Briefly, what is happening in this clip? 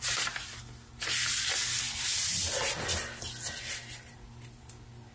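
The protective cover sheet of a diamond painting canvas being smoothed by hand and peeled back off the sticky adhesive.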